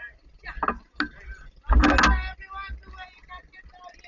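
Several sharp knocks and bumps against a speedboat as people climb aboard from shallow water. The loudest is a heavy thump with a low rumble about two seconds in. Voices chatter in the background.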